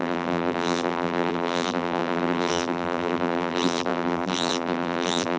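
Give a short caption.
Shallow mountain stream running steadily over rocks.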